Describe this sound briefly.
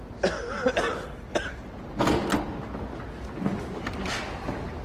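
A man coughing and groaning in pain, among scattered footsteps and knocks.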